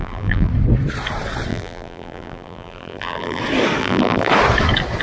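Wind rumbling on the microphone and water sloshing, then a rising splashing hiss in the last couple of seconds as an 8-foot cast net lands spread open on the water.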